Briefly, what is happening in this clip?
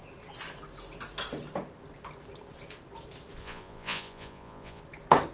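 Pot of tom yum broth bubbling quietly on the stove, with a few sharp clicks against the pot.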